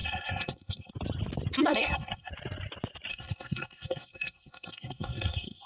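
Footsteps crunching along a gravel and dirt path at walking pace, an uneven run of short knocks, with a brief voice about two seconds in.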